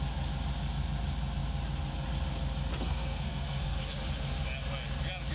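Off-road vehicle engine idling steadily, with a thin high whine coming in about halfway.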